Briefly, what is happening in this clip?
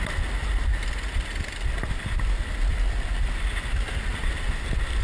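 Wind buffeting a handlebar-mounted action camera's microphone while riding a road bike: a steady low rumble, with a few faint clicks and knocks from the bike over the road.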